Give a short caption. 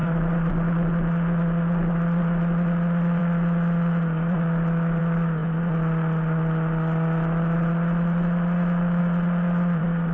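Motorcycle engine under way, heard from the bike itself, its revs climbing as it accelerates and steadying between gear changes.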